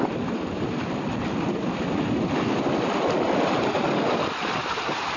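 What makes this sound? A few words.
wind and water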